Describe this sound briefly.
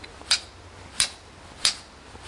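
Flint struck with a steel fire striker.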